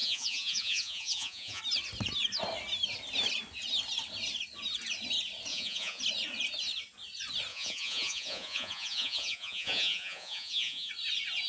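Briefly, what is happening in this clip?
A flock of young chickens peeping, a dense stream of short chirps falling in pitch.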